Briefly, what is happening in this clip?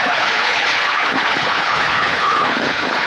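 Indistinct distant voices over a steady rushing hiss of outdoor camcorder sound.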